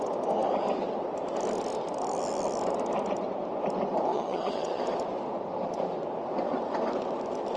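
Spinning fishing reel whirring and clicking steadily while a hooked fish is played on light line.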